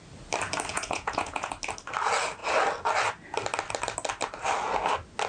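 Long fingernails tapping and scratching on the cardboard box of a Miss Dior body milk: a rapid run of light clicks and scrapes, with a brief pause about half a second in.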